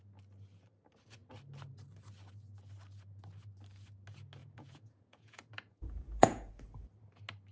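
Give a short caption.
A silicone brush dragging thick gesso across a paper journal page in faint, scratchy strokes.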